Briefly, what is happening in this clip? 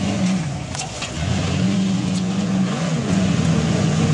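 1979 Ford Bronco's engine revving in repeated bursts under load, its pitch rising and falling several times, with a few sharp clicks.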